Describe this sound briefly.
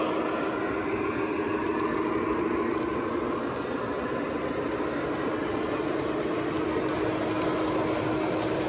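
Three-rail model train running on the layout, with a steady hum underneath.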